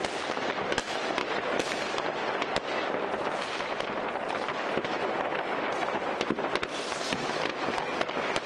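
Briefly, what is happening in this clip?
Masses of New Year's Eve fireworks going off across a city at once: rockets and firecrackers popping and crackling in a dense, unbroken barrage.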